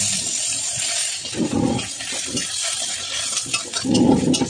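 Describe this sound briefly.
Hot oil sizzling in a kadhai as food fries.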